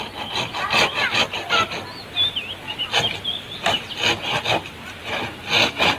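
Irregular scraping and rubbing strokes of hand work against a concrete-block wall.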